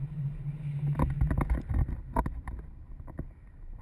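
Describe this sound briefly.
Wind rushing over a pole-mounted camera's microphone in paraglider flight: a steady low rumble, broken several times by sharp buffeting cracks.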